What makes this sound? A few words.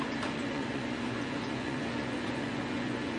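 room hum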